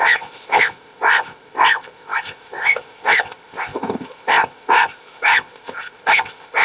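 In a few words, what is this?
dog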